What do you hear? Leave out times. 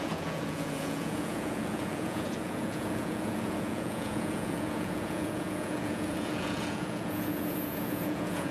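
Diesel engine of a long-reach demolition excavator running steadily under load.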